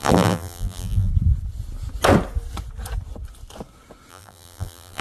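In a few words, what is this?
chopping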